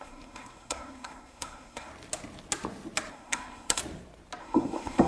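Ratchet wrench clicking in a series of sharp, faint clicks, about three a second, as it drives lag screws up through the underside of a wooden handrail into a newel post; a louder rasping sound comes near the end.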